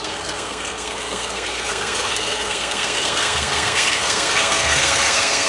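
Chili sambal sauce sizzling and bubbling in a wok while a silicone spatula stirs and turns pieces of fried red snapper, growing louder over the seconds, with a few low thuds in the second half.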